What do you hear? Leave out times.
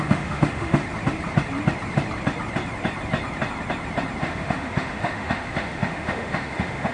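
NJ Transit double-deck commuter train pulling away.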